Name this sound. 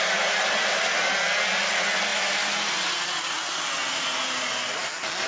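motorcycle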